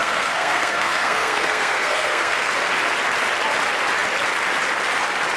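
Live audience applauding steadily after a punchline, with some laughter near the start.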